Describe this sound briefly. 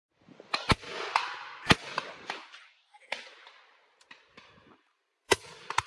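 Shotgun fire from a line of guns.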